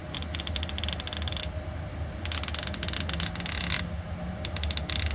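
Gedore 1/2-inch drive 60-tooth ratchet clicking as a socket on it is spun by hand, in three runs of fine, rapid clicks.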